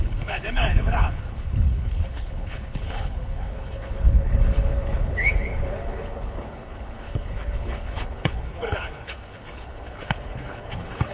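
Outdoor futnet rally: wind rumbling on the microphone, players' short shouted calls, and sharp knocks of the ball off feet and the concrete court, most distinct near the end.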